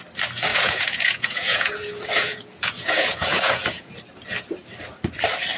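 A spatula stirring and scraping thick cookie-dough frosting with chocolate chips folded through it in a plastic mixing bowl, in short irregular strokes.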